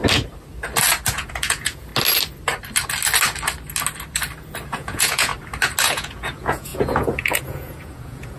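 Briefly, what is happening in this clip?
Irregular small metallic clicks and taps from handling the upper assembly of an Action Army AAP-01 airsoft pistol and working on it with a hex key.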